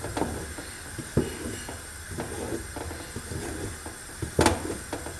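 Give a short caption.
A long wooden spoon stirring and scraping a thick sesame-and-hazelnut paste (zrir) in an aluminium pot, with irregular knocks of the spoon against the pot over a steady faint hiss.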